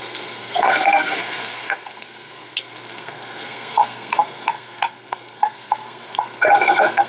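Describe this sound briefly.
Metal tongs clicking and scraping against a stainless sauté pan of green beans and grape tomatoes on a gas range, over a light steady sizzle.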